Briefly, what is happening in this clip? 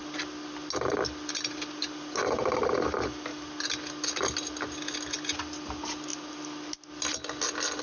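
Metal clinks, knocks and scrapes as a bench drill press's steel column is set onto its cast iron base and the bolts are turned with an Allen key, over a steady hum.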